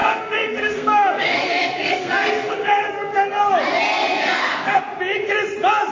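A group of girls' voices and a man's voice shouting and chanting together in unison, in repeated phrases that each drop in pitch at the end.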